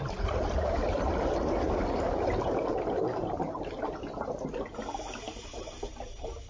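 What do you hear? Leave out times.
Water bubbling and trickling, an irregular, continuous liquid sound.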